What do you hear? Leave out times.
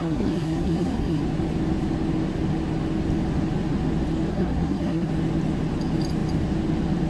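A steady low mechanical hum at one constant pitch, like a motor or engine running without change.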